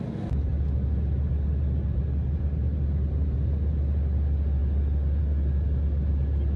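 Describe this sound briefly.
Airliner cabin noise at a window seat during descent: a steady rumble of engines and rushing air.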